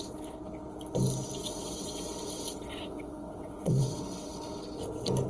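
A drill turning in the spindle of a TRAK DPM RX2 bed mill and cutting into a metal block: a steady spindle hum under a hissing cut. The cut comes in three or four spells, each starting with a dull thump.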